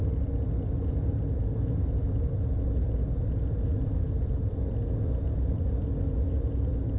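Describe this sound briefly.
Embraer E195's CF34 turbofan engines at takeoff thrust, heard inside the cabin by the wing: a loud, steady roar with deep rumble through the takeoff roll, liftoff and initial climb.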